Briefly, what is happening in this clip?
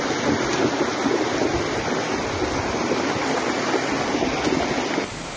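Floodwater rushing, a steady noise of fast, muddy water from a mountain river that has burst its banks after heavy rain.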